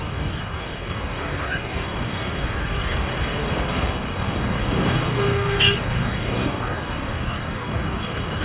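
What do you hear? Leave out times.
Street traffic noise, a steady rush of vehicles, with two brief car-horn toots.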